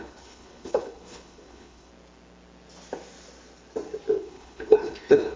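A mixing spoon stirring stiff cookie dough in a stainless steel mixing bowl, knocking and scraping against the metal about nine times at an irregular pace, more often in the second half.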